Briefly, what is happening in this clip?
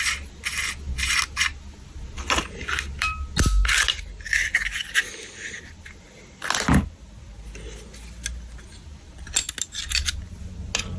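HS H11 RDR (Springfield Hellcat RDR) 9 mm polymer-frame pistol being handled and field-stripped: irregular clicks, rubs and scrapes of its steel and polymer parts.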